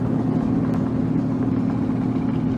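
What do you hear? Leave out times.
1940 American Flyer 559 K5 toy steam locomotive and its passenger coaches running on the track: a steady electric hum.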